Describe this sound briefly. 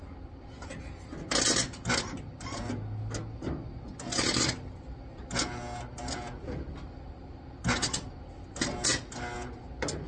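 Scattered knocks, clanks and scraping from hand work on metal.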